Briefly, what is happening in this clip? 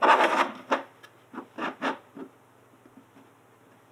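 Felt-tip squeegee rubbing over a wet vinyl decal on a hollow plastic RC truck body, pushing the water out from under the graphic. It goes in short strokes.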